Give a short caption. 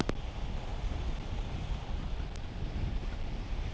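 Surf washing on a beach, with strong wind buffeting the microphone in a steady rumble. A few sharp clicks come through.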